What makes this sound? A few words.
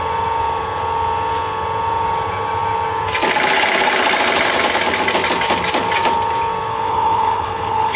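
sewing machine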